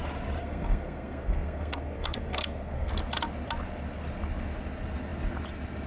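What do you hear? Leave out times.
Footsteps on a gravel road.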